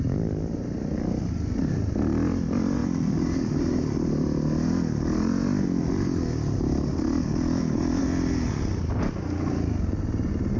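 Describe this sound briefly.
Yamaha YZ450F dirt bike's single-cylinder four-stroke engine being ridden hard, revving up and down over and over as the throttle is opened and closed.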